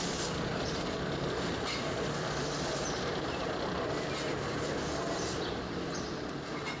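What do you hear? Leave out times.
Class 08 diesel shunter's engine running steadily as the locomotive moves slowly along the track, with light clicks and squeals from the wheels.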